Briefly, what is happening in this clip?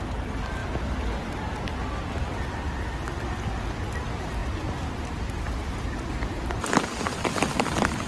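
Steady rain falling, an even hiss.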